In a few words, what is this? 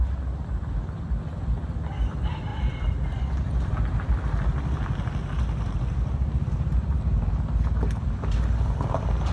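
rooster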